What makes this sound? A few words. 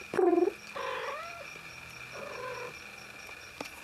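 cat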